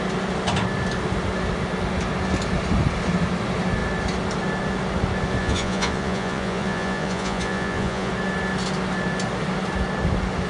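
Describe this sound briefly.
Sandvik Ranger crawler drill rig's diesel engine running steadily as the rig crawls up a lowbed trailer's steel ramp, with scattered clanks from its steel tracks on the ramp.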